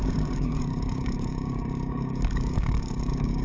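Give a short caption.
Triumph Street Triple's three-cylinder engine running.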